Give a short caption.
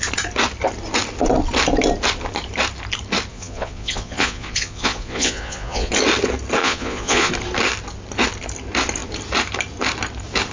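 Close-miked eating.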